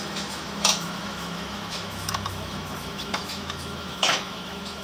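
A few sharp clicks and clinks of tools and metal parts being handled at the scooter's engine underside, the loudest about a second in and just after four seconds in, over a steady low hum.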